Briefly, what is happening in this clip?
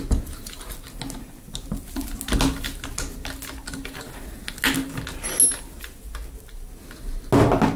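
A wrench and small metal parts being handled against a drill chuck, giving scattered sharp metal clicks and clinks.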